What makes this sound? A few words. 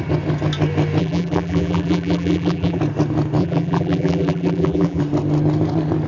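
tractor engine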